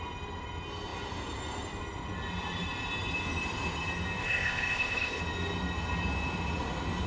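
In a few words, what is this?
freight train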